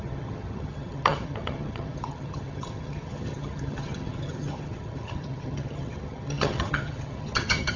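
A dog being hand-fed pasta from wooden chopsticks: a sharp click of chopsticks against the bowl about a second in, then soft chewing of the noodles, with a few more clicks and wet mouth smacks near the end as the dog licks his lips.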